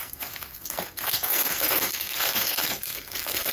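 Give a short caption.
Plastic shrink-wrap being torn and peeled off a Blu-ray case. Scattered clicks and small crackles come first.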